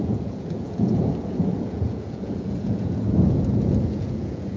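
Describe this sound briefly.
Thunder rumbling after a lightning strike.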